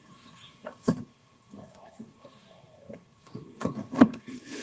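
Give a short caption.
Handling noise at an engine's oil filler: clicks and knocks of the plastic filler cap and a plastic oil jug.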